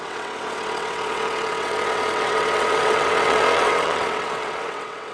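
Small motor scooter engines running as the scooters ride closer, a steady hum that starts abruptly, grows louder toward the middle and then fades.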